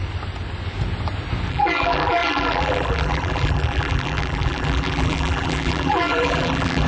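Freight diesel locomotive's multi-note air horn sounding twice: a longer blast about two seconds in and a short one near the end. A steady low rumble from the approaching intermodal train runs underneath.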